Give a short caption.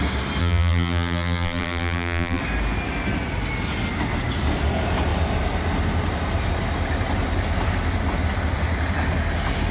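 Diesel freight locomotives, including an ex-Burlington Northern EMD SD40-2, passing at low speed with a deep, steady engine throb.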